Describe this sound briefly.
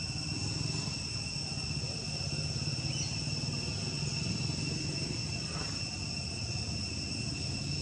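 Insects droning steadily in one unbroken high-pitched tone, with a fainter higher tone above it, over a low rumble.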